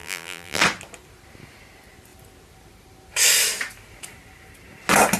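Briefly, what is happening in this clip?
Scattered clicks and knocks of metal hand tools and a knife being picked up and handled.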